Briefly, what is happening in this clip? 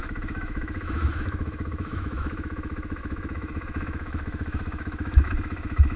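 Dirt bike engine running under throttle over rough ground, with heavy wind buffeting on the helmet-mounted mic.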